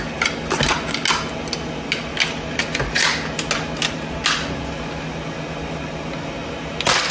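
3D-printed plastic flintlock foam-dart blaster being handled and loaded with a standard foam dart, giving scattered light plastic clicks and knocks, then one sharp loud snap about six and a half seconds in as it fires a test shot through a chronograph. A faint steady hum sits underneath.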